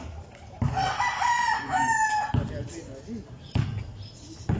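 A rooster crowing once, a call of about a second and a half starting about half a second in. Several sharp thuds of a basketball bouncing on the court are spaced about a second apart.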